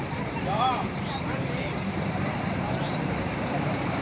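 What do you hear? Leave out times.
Diesel engine of a three-axle tour coach fitted with an aftermarket racing exhaust, running at low revs as the bus pulls away.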